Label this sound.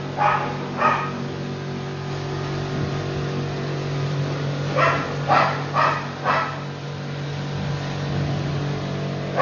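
dog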